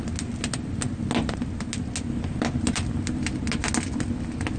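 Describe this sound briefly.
Wood campfire in a metal grate crackling.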